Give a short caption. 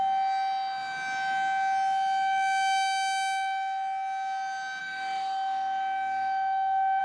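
Federal Signal 2001-SRN electromechanical rotating tornado siren sounding a steady single tone for its monthly test, swelling and fading as the rotating horn sweeps around.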